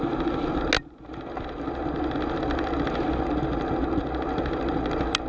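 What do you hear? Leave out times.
Steady wind and road noise from a GoPro on a moving bicycle.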